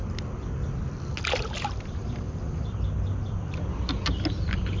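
A small bluegill dropped back into the water with a short splash about one and a half seconds in, over a steady low rumble. A few light clicks follow near the end.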